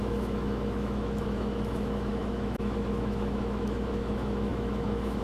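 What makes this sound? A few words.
hum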